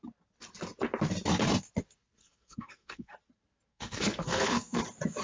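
A cardboard shipping box being torn open by hand: two long ripping noises of tape and cardboard, with small clicks and knocks of the box being handled between them.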